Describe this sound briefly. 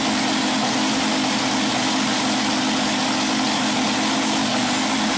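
A supercharged boat engine running.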